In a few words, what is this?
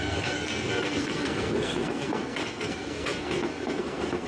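level crossing bell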